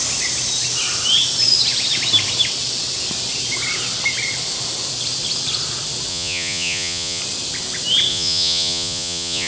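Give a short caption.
Steady high-pitched drone of insects.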